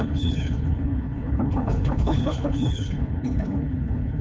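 Chickens feeding: short high calls that fall in pitch, coming in pairs about half a second apart, twice, with light pecking taps on the ground in between.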